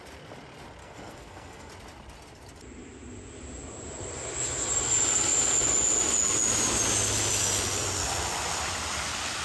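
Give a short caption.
Turboprop airliners.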